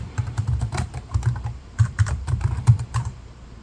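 Computer keyboard being typed on: an irregular run of quick key clicks as a command is entered, stopping shortly before the end.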